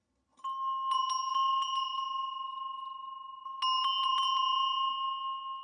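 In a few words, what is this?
bells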